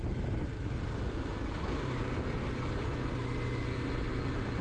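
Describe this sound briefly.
A motor vehicle under way: steady engine and road noise, even and unbroken throughout, with a low hum underneath.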